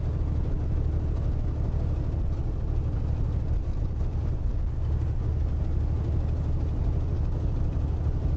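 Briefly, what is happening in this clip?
Semi truck's diesel engine and road noise heard from inside the cab at highway speed, pulling a loaded trailer: a loud, steady low drone.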